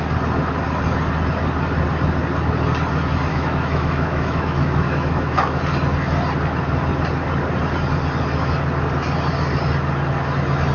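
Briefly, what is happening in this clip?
Road roller's engine running steadily under load as the machine creeps up the loading ramps.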